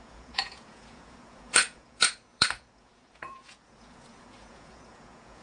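Hammer blows on a metal part of a dismantled foot massager, struck to force a stuck piece out: five sharp knocks with a short metallic ring, irregularly spaced over about three seconds, the middle three the loudest.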